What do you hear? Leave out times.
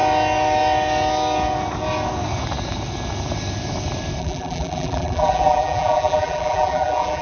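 Diesel freight locomotive's multi-note air horn sounding a series of long blasts with one short one, warning for the grade crossing, over a low rumble of locomotive engines.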